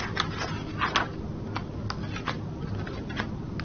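Paper pages of a bound booklet being turned by hand: a few short rustles in the first second or so, then scattered light paper ticks.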